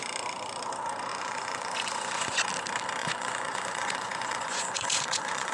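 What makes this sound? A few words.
engine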